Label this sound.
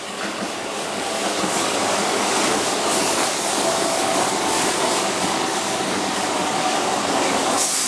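train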